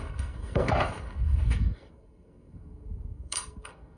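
Sharp clicks and knocks with a low rumble in the first two seconds, then one sharp, thin crack about three and a half seconds in.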